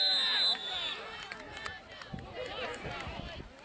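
Referee's whistle blown once, a steady high-pitched tone lasting about a second, signalling the end of the play. Spectators' voices shout and chatter through it.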